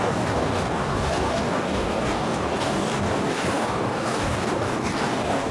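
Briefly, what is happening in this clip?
Fast-flowing floodwater rushing and splashing through a flooded street: a steady, even rush of water.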